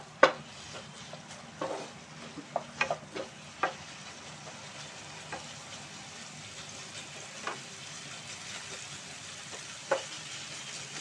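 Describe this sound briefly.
Sliced onions and green chillies sizzling in hot oil in a non-stick kadai, sautéed lightly so they stay crunchy, with a steady frying hiss.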